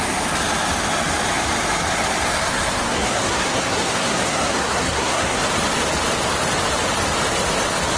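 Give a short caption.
Water rushing over a small rocky creek cascade, a steady even rush.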